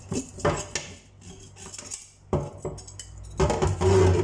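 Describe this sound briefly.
Kitchen knife scaling a whole tilapia in a stainless steel sink. It starts with a few scattered scrapes and clicks.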